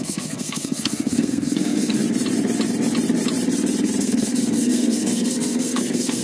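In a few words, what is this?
sandpaper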